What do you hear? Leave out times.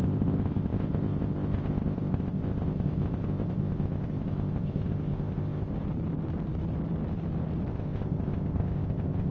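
Heavy wind noise on the microphone over a TVS Apache RTR 160's single-cylinder engine held at high revs at full throttle during a top-speed run, steady throughout.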